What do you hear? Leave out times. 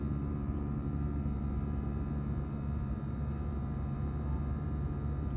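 Airbus A320's jet engines heard from inside the cabin at climb power after takeoff: a steady drone with a hum of several steady tones that holds level throughout.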